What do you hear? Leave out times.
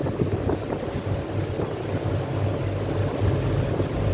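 Steady low drone of a river cruise boat's engine, with wind noise on the microphone.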